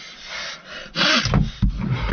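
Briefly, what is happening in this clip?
A man breathing hard and hissing air in and out through his mouth against the burn of extremely hot chili chicken wings.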